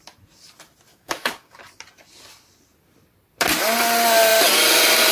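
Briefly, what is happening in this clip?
Plastic clicks and knocks as a film pack is handled and pushed into a Polaroid 600 camera and its film door is snapped shut.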